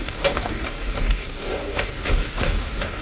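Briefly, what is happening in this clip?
Bianchi mountain bike rolling over a rough forest dirt trail, picked up by a camera mounted on its frame: a crackly, rustling noise of tyres on dirt, twigs and leaves, broken by many irregular clicks and knocks as the frame jolts over bumps.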